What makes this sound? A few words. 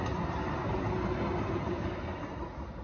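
light rail train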